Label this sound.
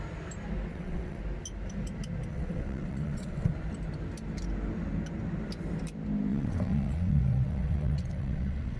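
car engine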